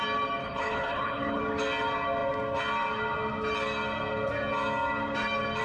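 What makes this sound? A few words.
church bell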